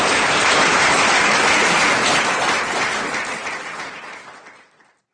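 Audience applauding at the end of a talk. The clapping fades away and stops about four and a half seconds in.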